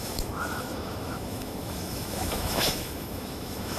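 Casting a spinning rod and reel: a sharp click about half a second in, then a brief swish of the rod near three seconds in, over a faint steady outdoor background.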